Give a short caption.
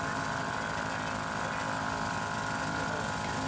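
Engines running steadily with a fast, even chugging beat, typical of the working stationary engines at a vintage rally.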